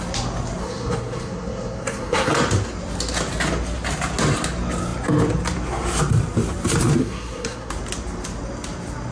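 Cardboard box being pawed and knocked about by cats: a few irregular scrapes, rustles and taps, the sharpest about four and a half seconds in.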